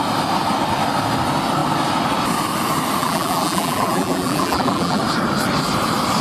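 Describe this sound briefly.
Hand-held gas torch burning steadily, a loud, even rushing noise, as it heats preformed thermoplastic road-marking lettering to fuse it onto the painted surface.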